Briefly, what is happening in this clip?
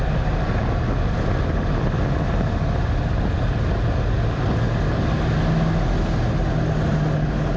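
2015 Harley-Davidson Dyna Low Rider's air-cooled Twin Cam 103 V-twin running under way, its note rising and falling as the throttle opens and closes, with steady wind rush over the handlebar-mounted camera.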